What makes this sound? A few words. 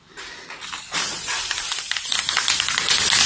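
spray can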